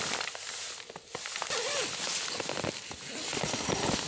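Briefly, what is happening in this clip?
Crinkly rustling of nylon fabric as a down sleeping bag, a down jacket and the tent are handled and shifted.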